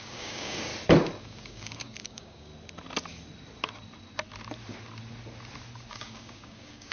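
Rustling as the camera is handled, then one sharp knock about a second in. After it come scattered light clicks and taps, the sound of a small puppy's claws on a tile floor.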